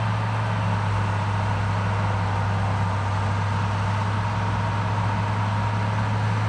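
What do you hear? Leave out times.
Heavy diesel machinery engine running at a steady low hum.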